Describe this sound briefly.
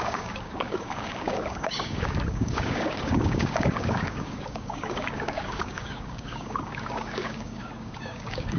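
Kayak paddle strokes.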